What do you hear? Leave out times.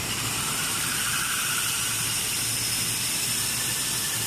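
A twin-head glass drilling machine for stove glass running steadily: a constant low hum under a loud hiss.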